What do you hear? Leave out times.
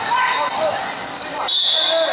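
Basketball game in a gymnasium: a ball bouncing on the court amid a constant hubbub of players' and spectators' voices, echoing in the large hall.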